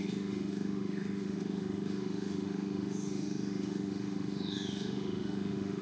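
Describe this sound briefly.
A steady low mechanical hum, like an engine running nearby, runs throughout.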